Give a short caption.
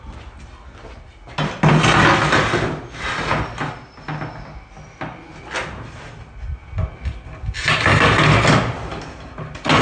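Scraping and clattering from tile-laying work: a trowel working tile adhesive and ceramic tiles being handled.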